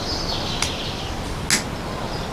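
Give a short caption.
Sharp clicks and taps from handling fishing hooks, a split ring and small tools.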